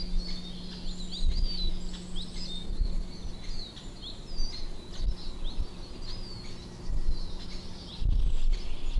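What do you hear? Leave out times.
Small birds chirping and singing in quick repeated phrases throughout, over a low rumble with a few dull knocks. A steady low hum runs through most of it.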